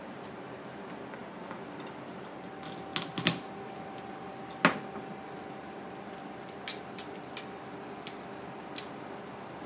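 Cooked mud crab legs being cracked and their shell picked apart by hand: scattered sharp cracks and clicks, the loudest about four and a half seconds in, over a steady background hum.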